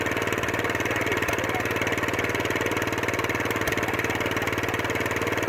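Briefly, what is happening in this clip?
A small garden-tractor engine running steadily with a fast, even beat.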